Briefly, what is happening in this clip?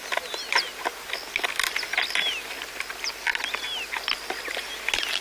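Spotted hyaena crunching buffalo bones at close range: irregular sharp cracks and crunches from its jaws, some single and some in quick clusters. A faint steady insect drone runs behind.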